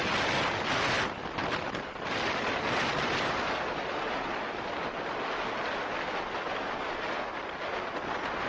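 Loud, steady rush of wind and road noise from travelling along a road at speed, with wind buffeting the microphone and no clear engine note. The noise dips briefly about a second in.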